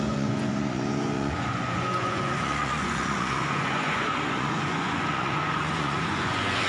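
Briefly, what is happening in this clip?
Road traffic noise from small motorcycles passing close by, their engines changing pitch as they go by, over steady road noise. A steady high whine runs underneath.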